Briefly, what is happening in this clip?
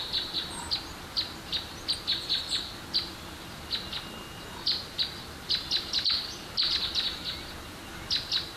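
Crow cawing.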